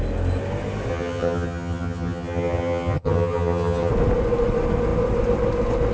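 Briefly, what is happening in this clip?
Auto-rickshaw engine running and road noise from inside the moving auto, a steady low rumble.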